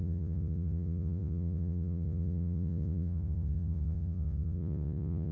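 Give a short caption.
Yamaha MT-07's 689 cc parallel-twin engine with a Yoshimura exhaust, ridden on the road.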